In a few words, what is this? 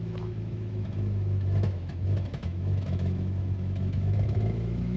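car engine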